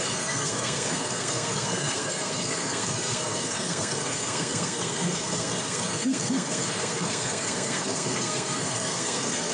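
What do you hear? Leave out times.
Heavy rain in a storm falling steadily, a dense even hiss.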